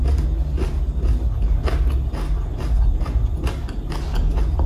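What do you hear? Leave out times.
A person biting and chewing mouthfuls of som tam (shredded green papaya salad) wrapped in fresh lettuce leaves, close to the microphone: crisp crunching bites and wet chewing.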